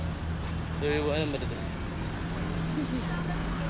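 A vehicle engine running steadily close by, a low rumble and hum under street traffic noise.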